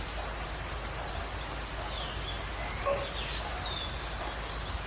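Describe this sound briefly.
Steady heavy rain falling.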